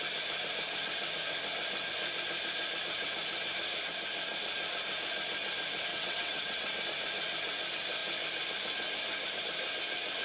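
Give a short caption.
Charcoal briquette extruder driven by a 5 hp electric motor, running steadily under load as it pushes out a briquette log, with an even, high-pitched whine.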